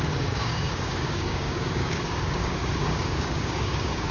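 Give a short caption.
Road traffic.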